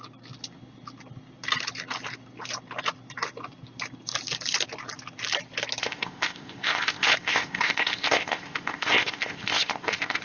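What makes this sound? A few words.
foil wrapper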